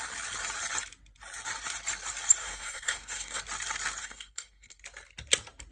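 Brutfuner colour pencil being sharpened in a pencil sharpener, in two spells: about a second, then about three seconds after a short pause. The pencil is sharpened to test its core, which holds without breaking. A sharp click near the end.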